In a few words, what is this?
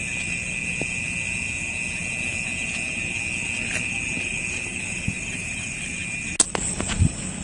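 cricket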